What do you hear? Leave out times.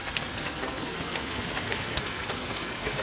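Hurricane storm noise: a steady, dense rush of wind and rain crackling on a phone microphone.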